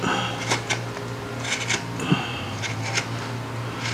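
Hand-held V tool slicing into a wooden carving: a series of short, faint scraping cuts of the blade through the wood.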